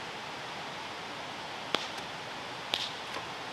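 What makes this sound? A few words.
food preparation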